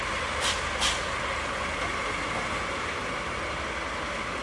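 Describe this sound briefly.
JNR DD51 diesel-hydraulic locomotive running past slowly, its diesel engines giving a steady hum and rumble.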